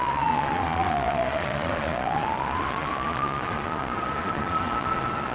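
A single siren-like tone over a steady hiss: it slides down over about two and a half seconds, then rises back to its starting pitch and holds there before fading near the end.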